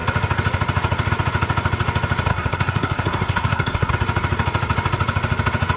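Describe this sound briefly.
Small engine driving a water pump, running steadily at a constant speed while it pumps a fish pond dry.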